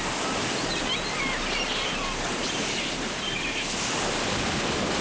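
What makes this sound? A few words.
ocean waves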